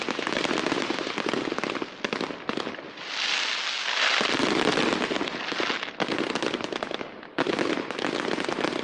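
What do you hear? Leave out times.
Fireworks display.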